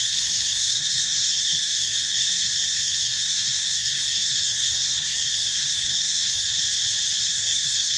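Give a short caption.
Loud, steady chorus of insects in the surrounding trees, a continuous high-pitched drone that never lets up.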